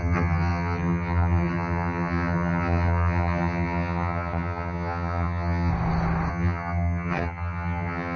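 Jeep Liberty's flip-up liftgate glass released with a short click of its latch, then shut with a single sharp knock near the end. A steady low rumble runs under it.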